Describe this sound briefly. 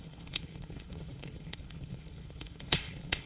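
Fireplace fire crackling: irregular sharp pops and snaps over a steady low rumble.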